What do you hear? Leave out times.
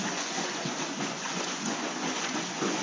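Pool water splashing and sloshing as a swimmer does breaststroke.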